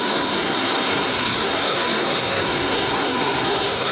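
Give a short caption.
Steady mechanical drone of workshop machinery running, several constant tones over an even noise, without breaks or changes.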